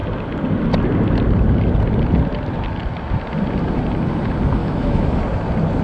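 Wind buffeting the microphone of a camera on a moving electric scooter in the rain, over a steady hiss of tyres on wet road. A few sharp ticks stand out, several of them near the end.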